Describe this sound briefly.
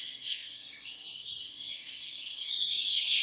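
A dense chorus of small birds chirping and twittering, many quick high calls overlapping.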